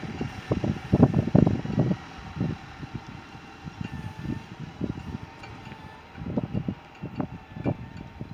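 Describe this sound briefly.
Footsteps and handling knocks from a handheld camera carried while walking on a gravel path: irregular low thuds, a few of them louder. A faint steady hum runs underneath.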